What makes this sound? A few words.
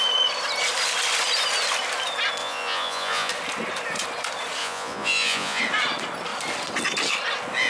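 gulls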